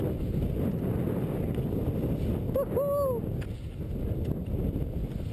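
Wind buffeting the action camera's microphone in a loud, gusty low rumble during a fast powder-ski descent, with one brief shout about three seconds in.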